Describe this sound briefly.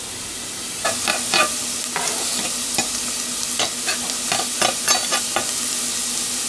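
Diced onion frying in oil in a stainless steel pot, sizzling, while a wooden spatula scrapes and taps against the pot.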